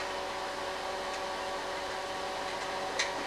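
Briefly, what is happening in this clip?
Slide projector running.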